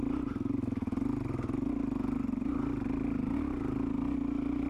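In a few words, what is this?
motorcycle engine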